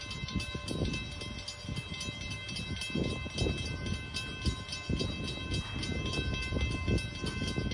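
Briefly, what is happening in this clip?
Edison No. 1 4-4-0 steam train running along the track: an uneven low rumble that swells and falls irregularly, with a steady high whine throughout.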